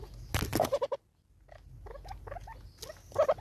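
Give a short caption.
Birds' bills pecking seed from a plastic tub on a wooden stump: irregular light tapping and clicking, with a few sharper knocks.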